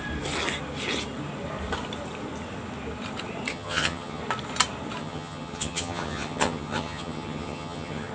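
Eating sounds: sucking and chewing on boiled scallops, then a scatter of sharp clicks about three and a half to six and a half seconds in as scallop shells clack against each other and the pan while they are picked through.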